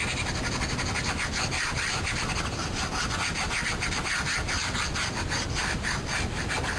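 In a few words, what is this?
pen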